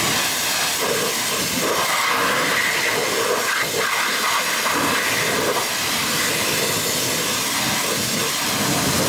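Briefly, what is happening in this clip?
Pressure-washer lance spraying a jet of water onto a truck cab: a steady hiss with water spattering on the panels and grille, swelling and easing a little as the jet moves.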